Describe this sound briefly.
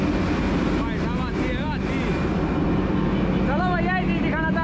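Wirtgen WR 2400 road recycler's twin-turbo 430 hp diesel engine running as the machine drives off.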